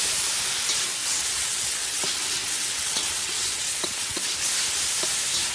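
Spice paste frying in oil in a wok on high heat: a loud, steady sizzle, with a few light clicks from stirring.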